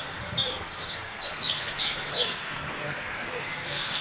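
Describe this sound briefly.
Several songbirds singing and chirping at once, a faint cacophony of high trills and chirps, over a steady background hiss.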